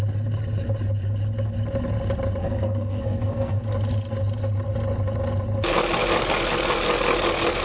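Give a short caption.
Prototype battery-electric rail cart rolling along old steel rails: a steady electric motor hum over the rumble of its wheels on the track.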